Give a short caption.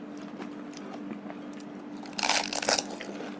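Crisp fried puri shells of fuchka cracking as they are broken open and bitten, with crunching and chewing.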